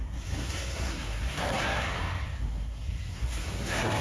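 Small harbour waves washing against the shore twice, each a short swelling splash, over a steady low rumble of wind on the microphone.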